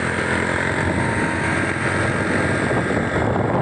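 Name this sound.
motorcycle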